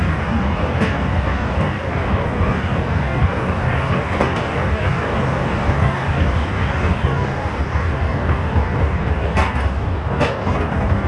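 Ocean surf and wind buffeting the microphone: a steady, loud rushing noise with a heavy low rumble and a few faint clicks.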